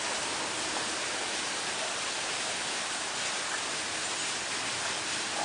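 A steady hiss, with a few faint, short low calls of a hidden Tago's brown frog (Rana tagoi) near the end.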